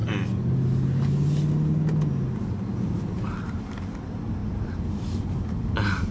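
Mercedes-Benz C63 AMG's V8 heard from inside the cabin, pulling with a slightly rising note for about two seconds, then easing back to a lower, steady drone.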